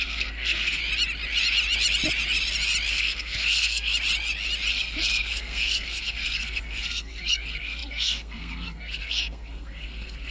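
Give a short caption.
A flock of birds calling continuously.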